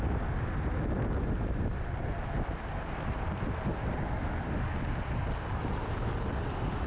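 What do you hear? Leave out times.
Steady wind rushing over the microphone and road noise from riding a Wolf King GT Pro dual-motor electric scooter at traffic speed.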